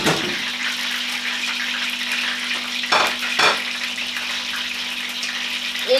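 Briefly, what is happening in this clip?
Samosas sizzling in hot oil in a frying pan, a steady hiss throughout.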